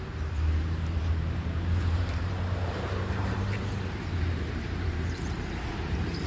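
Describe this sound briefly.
Traffic on wet roads.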